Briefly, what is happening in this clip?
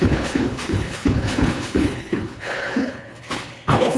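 Rapid, rhythmic footfalls of sneakers landing on an exercise mat during running in place with high knees and hops, with a person's voice heard now and then.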